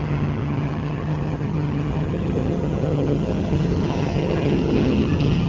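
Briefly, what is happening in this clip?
City street traffic: cars passing.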